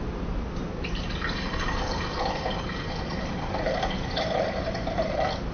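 Red wine poured from a bottle into a wine glass. The liquid splashes into the glass from about half a second in and stops shortly before the end.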